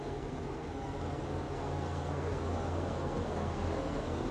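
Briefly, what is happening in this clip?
Small vintage farm tractor engine running steadily as the tractor drives up and into a barn, growing louder as it comes close.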